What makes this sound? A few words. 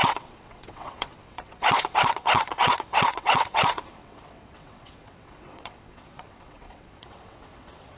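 airsoft gun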